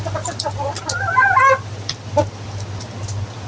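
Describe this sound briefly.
Domestic hens clucking.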